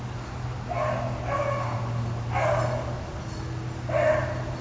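A single beagle baying on a rabbit's trail, four drawn-out bays spaced about a second apart, the last two loudest, over a steady low hum.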